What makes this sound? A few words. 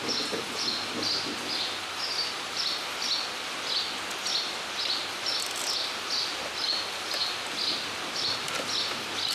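insect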